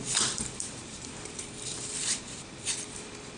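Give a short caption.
Plastic sand-castle molds being handled, tapped and set down on a tabletop while kinetic sand is pressed and broken up.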